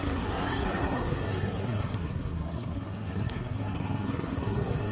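Steady outdoor background noise with a low rumble, under faint shouts and voices of players on the pitch.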